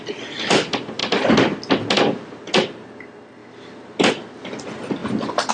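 A Boston terrier pouncing and stepping about on a couch cushion, going at lemon slices: a few sharp thumps and scuffles, then a quick run of clicks near the end.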